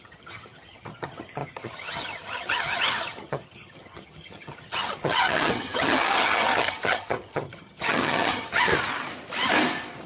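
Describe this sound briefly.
Corded electric drill running against the steel frame of a wire-mesh chick brooder: three bursts of the whining motor, the first a little quieter.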